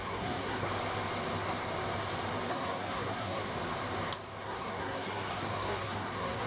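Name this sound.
fan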